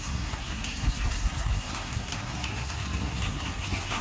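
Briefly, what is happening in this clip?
Rain dripping as a scatter of light taps.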